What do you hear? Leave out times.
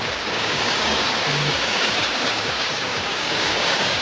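Small waves breaking and washing up a sandy shore: a steady wash of surf.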